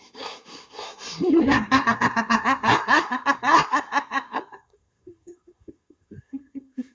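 People laughing hard, a burst of quick pulsed laughs that swells about a second in, then trails off into soft chuckles and breaths near the end.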